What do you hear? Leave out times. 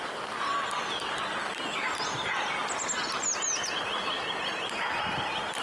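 Songbirds singing in the trees: many short chirps and several songs made of rapid repeated trill notes, over steady outdoor background noise.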